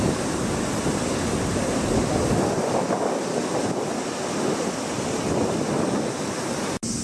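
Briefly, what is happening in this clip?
Steady outdoor dockside ambience: wind on the microphone over a steady low rumble.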